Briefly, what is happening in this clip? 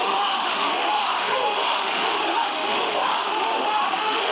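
A large crowd of marching protesters shouting slogans, many voices overlapping at a steady, loud level.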